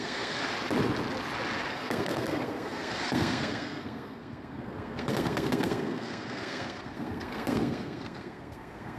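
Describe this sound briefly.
Aerial firework shells bursting.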